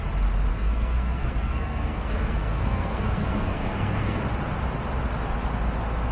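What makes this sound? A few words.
car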